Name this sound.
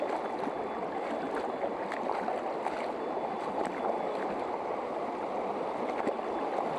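stream water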